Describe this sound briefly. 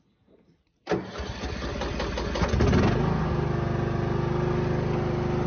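Troy-Bilt Bronco riding lawn mower's engine starting: a few light knocks.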